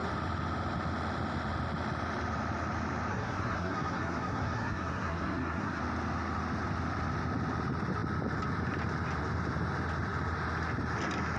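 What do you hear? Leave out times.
Wheeled excavator's diesel engine running steadily under load while it digs and loads soil, with a steady high whine above the engine note and a couple of faint clanks.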